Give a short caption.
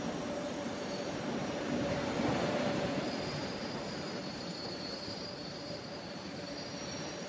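Passenger train coaches rolling slowly along the platform.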